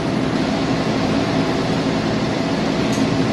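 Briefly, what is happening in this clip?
Steady machine hum with a few faint low tones under an even hiss, like a running fan or ventilation unit.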